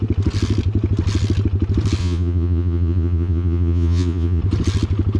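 Single-cylinder pit bike engine idling close by with a fast, even pulse, while a second pit bike is kicked over about five times, each stroke a short scraping clatter, without the engine catching.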